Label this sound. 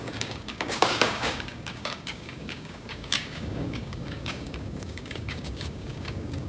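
dog claws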